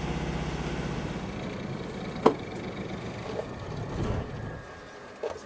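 Yanmar 40 hp marine diesel engine running at about 2,000 rpm, then winding down and stopping over a few seconds as it is shut off at the helm panel. A sharp click comes about two and a half seconds in.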